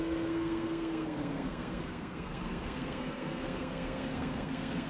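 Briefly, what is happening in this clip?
A bus engine and its road noise, heard from inside the cabin as the bus drives fast.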